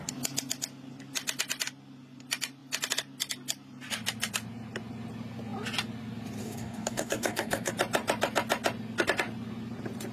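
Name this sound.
hand tools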